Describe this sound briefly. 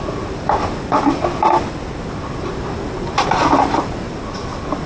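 Plastic parts of a handheld sandblaster gun clicking and knocking as its hopper is handled and fitted on, in three short bursts of clatter.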